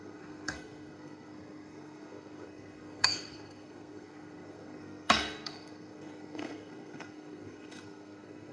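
Metal spoon clinking against a glass bowl: a handful of sharp clinks, the two loudest about three and five seconds in, over a faint steady hum.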